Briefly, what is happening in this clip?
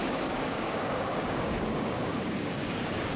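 Heavy surf: waves breaking with a steady rushing of water that swells and eases slowly in loudness.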